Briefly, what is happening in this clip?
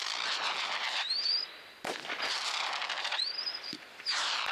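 A 36-shot, 500-gram Oktoberfest fireworks cake firing one shot after another.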